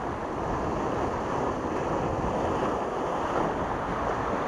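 Small sea waves washing against the rocks of a breakwater, with wind buffeting the microphone, a steady rushing noise that swells slightly mid-way.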